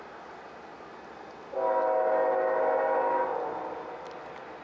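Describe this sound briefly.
Diesel freight locomotive's air horn, a chord of several notes, blowing the grade-crossing signal as the coal train approaches.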